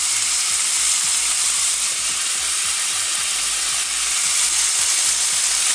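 Jasmine rice and olive oil sizzling steadily in a hot pot as spoonfuls of tomato sauce go in.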